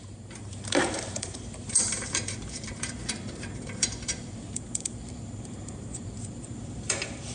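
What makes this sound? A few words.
power drill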